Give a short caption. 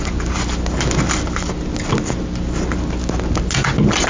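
Hand stapler driving staples through thin cardboard: a few sharp clicks.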